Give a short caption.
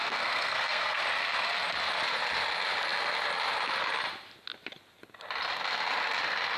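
Small electric motor and gears of a battery-operated toy Wartburg 311 convertible on a wired remote, whirring. It runs in a few short bursts.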